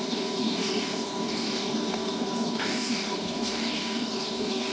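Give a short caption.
Saltwater reef aquarium running: the steady hum of its pumps and the wash of circulating water, with a faint constant tone over it.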